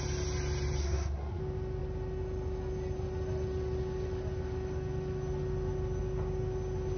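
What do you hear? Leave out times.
Fishing boat's engine and deck machinery running with a steady drone and a steady hum tone.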